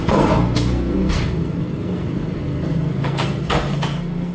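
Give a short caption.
A room door being opened and closed.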